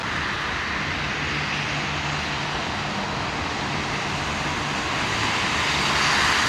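Car traffic on a wet, slushy street: a steady hiss of tyres on wet asphalt, growing louder near the end as a car drives past.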